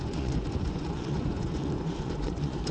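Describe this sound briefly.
Steady wind rush on the microphone of a road bike's mounted camera at cycling speed, with tyre noise on a concrete road and a few light clicks.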